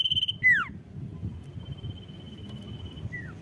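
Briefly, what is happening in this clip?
Caged sirtu (common iora) singing.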